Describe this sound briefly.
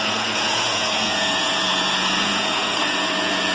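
Shark upright vacuum cleaner running steadily while it is pushed across carpet.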